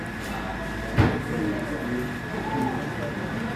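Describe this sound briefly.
Indistinct chatter of several people talking, over a steady low rumble and a faint thin whine.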